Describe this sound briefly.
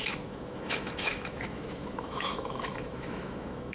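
A small cardboard matchbox handled and slid open, with light rustling and a few small clicks as a wooden match is taken out.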